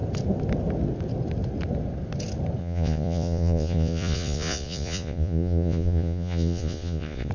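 Heavy rain with a loud low rumble of wind buffeting the microphone, and scattered sharp ticks throughout; it cuts off suddenly at the end.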